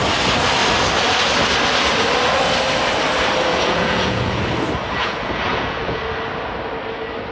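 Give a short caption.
Aer Lingus Airbus A320neo with CFM LEAP-1A turbofans passing low on final approach, landing gear down.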